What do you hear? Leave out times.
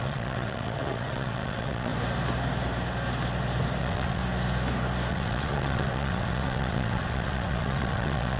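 Heritage train running, heard from an open carriage window.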